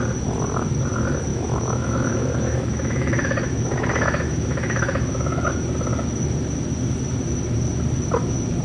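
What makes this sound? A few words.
frog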